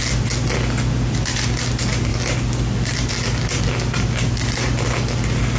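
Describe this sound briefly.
Fingernails and fingertips scratching, rubbing and tapping over a rough raw labradorite stone: a long run of faint, short, dry scratches and clicks, over a steady low hum.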